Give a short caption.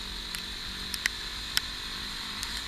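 Motorcycle engine running while riding, its pitch rising and falling with the throttle.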